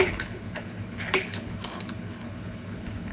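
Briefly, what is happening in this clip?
Wrenches clicking and clinking against the clutch cable lock nut and adjuster of a Harley-Davidson Electra Glide as they are fitted and worked to break the lock nut loose.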